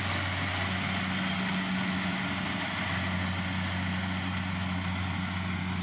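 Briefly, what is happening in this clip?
Kubota rice combine harvester running steadily as it cuts rice: a constant low engine hum with machinery noise over it.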